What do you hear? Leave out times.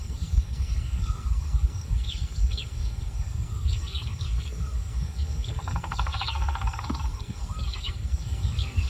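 Birds chirping over a steady high-pitched whine and a low rumble.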